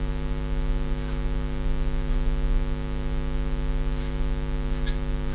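Steady low electrical mains hum, with a couple of faint, short high squeaks about three and a half and four and a half seconds in from a marker drawing on the glass lightboard.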